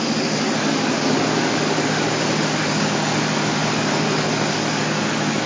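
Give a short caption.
Milnor continuous batch (tunnel) washer and its laundry-plant machinery running.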